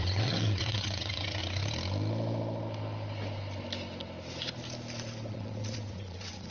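Saturn SL1's four-cylinder engine running: a quick rev up and back down about half a second in, then revved up again around two seconds in and held at a steady higher speed, easing off near the end.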